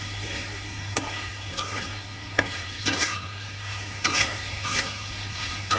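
Metal spatula scraping and turning chicken pieces in an aluminium wok, about seven strokes at an uneven pace, some leaving a short metallic ring, over a faint sizzle of frying.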